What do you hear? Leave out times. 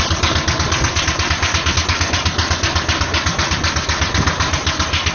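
Miniature steam traction engine driving on the road under steam, its exhaust beats chuffing in a steady, even rhythm.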